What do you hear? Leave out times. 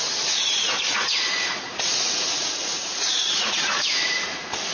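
Automatic bag-making machine running.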